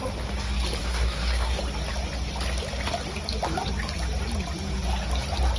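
Water trickling and running steadily, over a low steady hum.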